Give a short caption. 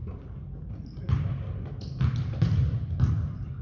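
Basketball being dribbled on a hardwood gym floor.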